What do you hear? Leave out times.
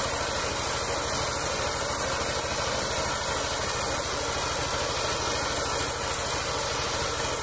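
Engine of a small ride-on rice reaper running steadily as the machine cuts through standing rice.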